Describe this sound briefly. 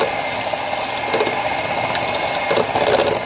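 Moulinex Supermix 150 electric hand mixer running steadily, its beater whipping cocoa powder, sugar and a little hot water in a bowl, with a few brief louder knocks.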